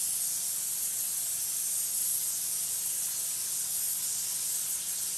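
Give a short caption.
Pressure washer jet spraying a carpeted minivan floor mat: a steady hiss with a low hum underneath.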